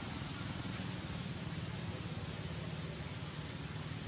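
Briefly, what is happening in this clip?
Steady outdoor background noise: a low wind rumble on the microphone under a constant high-pitched hiss, with no distinct calls or events.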